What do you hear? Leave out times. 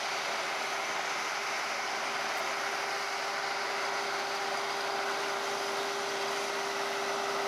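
Farm tractor running steadily while pulling a granular fertilizer spreader across a field, a steady hum riding over a constant rushing noise.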